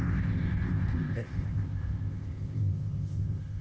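Car engine hum and road noise heard from inside a moving car: a steady low drone with a constant rush of tyre noise.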